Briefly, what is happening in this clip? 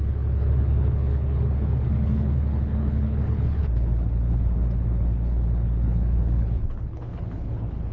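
Semi-truck diesel engine running under way, heard from inside the cab as a steady low drone.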